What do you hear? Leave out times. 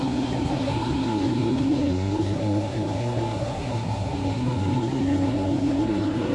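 Helicopter engine and rotor running up on the ground, heard from inside the cabin.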